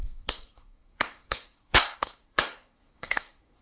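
Fingers snapping, about eight sharp snaps in an uneven rhythm.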